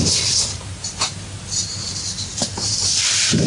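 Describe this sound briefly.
Pressed blocks of pure baking soda crushed and squeezed between bare fingers.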